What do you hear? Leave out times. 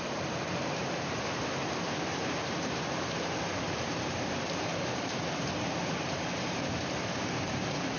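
Heavy rain pouring down steadily, a dense even hiss.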